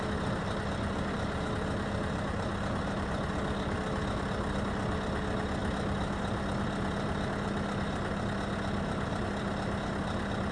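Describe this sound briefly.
Scania R620's V8 diesel running at a steady idle while the hydraulics lower the tipper body, with a steady hum throughout.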